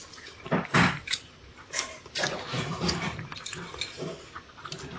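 A cat eating soft wet food from a bowl: irregular wet smacking and chewing clicks, the loudest a little after half a second in.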